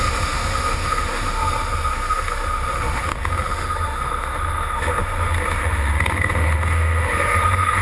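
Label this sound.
engine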